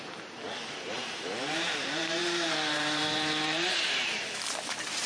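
A chainsaw revving: its pitch drops off at the start, climbs again about a second in, holds high for a couple of seconds, then falls back. A few sharp clicks or knocks come near the end.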